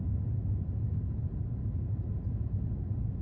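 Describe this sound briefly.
Steady low roar inside the cabin of a jet airliner on its approach, with landing gear lowered: engine and airflow noise.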